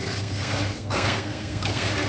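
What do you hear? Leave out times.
Red sand crumbling and squishing in water as gloved hands squeeze and break up wet clumps in a tub.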